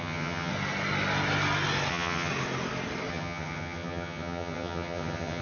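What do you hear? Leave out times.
Road traffic passing close on a wet road: engines of motorcycles and trucks.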